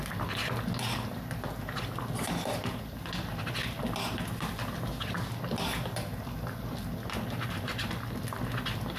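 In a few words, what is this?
spoon stirring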